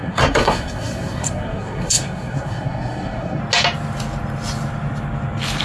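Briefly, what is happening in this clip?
Kitchen things being handled and set down on a tray: a handful of sharp clicks and knocks.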